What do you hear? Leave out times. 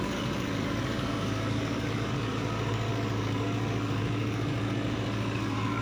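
JCB 3DX backhoe loader's diesel engine running steadily under load as the machine drives forward pushing loose soil with its front loader bucket, grading a dirt road.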